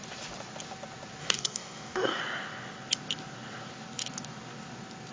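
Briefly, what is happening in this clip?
Scattered light clicks and taps as a small black detachable rifle sight is handled and turned over in the hand.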